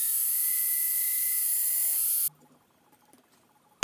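Magnetic drill working as a drill press, its motor whining as the bit cuts a hole through a metal plate. The loud cutting noise stops abruptly about two and a half seconds in, and a sharp click comes near the end.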